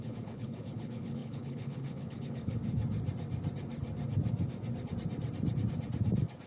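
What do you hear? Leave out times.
Hand drill friction fire: a horseweed spindle spun back and forth between the palms, its tip grinding in the divot of a wooden fireboard, a steady rubbing.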